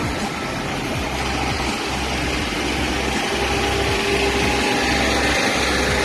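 Heavy truck engine idling with a steady low rumble, over a haze of street noise.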